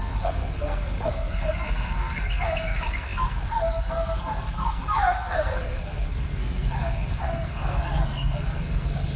Sound effects > Animals
Chó Con Quậy 2 - Baby Dog 2
Baby dog complain. Record use iPhone 7 Plus smart phone 2025.11.02 06:44
baby, dog, pero, small